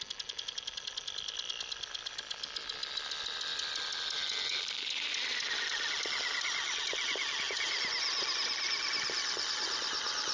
Earthenware vessel placed in a spring
An earthenware (ceramic) vessel submerged under water. The vase has been fitted with a contact microphone and the sound is produced by air escaping its pours as they are filled with water. The item is made from the clay sourced from the spring.